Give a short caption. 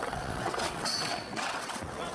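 Skateboard wheels rolling over a concrete skatepark deck.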